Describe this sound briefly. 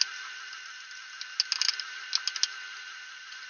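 Cleaning dirt and breakdown residue off a welding inverter's circuit board.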